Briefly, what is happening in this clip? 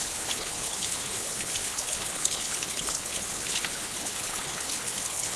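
Steady rain falling, a dense even hiss with many individual drops tapping on a surface.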